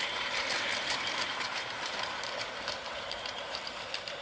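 Battery-powered toy train running on O-gauge three-rail track: a steady whirring rattle of the cars rolling, with frequent small clicks of the wheels on the track.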